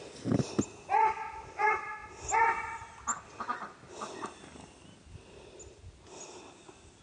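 Three short, loud animal calls about two-thirds of a second apart, followed by a few faint, brief high chirps.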